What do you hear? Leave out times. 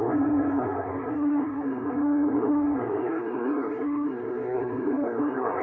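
Crystal singing bowls played with a mallet, ringing together in long sustained tones.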